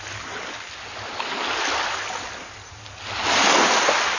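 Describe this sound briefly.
Small waves lapping onto a pebble beach.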